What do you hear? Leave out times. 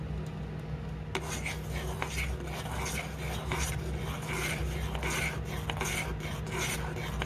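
A spoon stirring orange sauce in a saucepan on a gas burner: repeated quick scrapes and light clicks against the pan, with a couple of short lulls. The sauce is orange juice thickened with cornstarch, being heated and stirred until it thickens. A steady low hum runs underneath.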